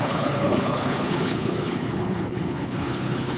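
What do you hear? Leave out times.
A steady low engine hum, a motor vehicle running nearby.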